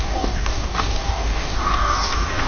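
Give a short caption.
Forest soundscape around Hanuman langurs feeding in the trees.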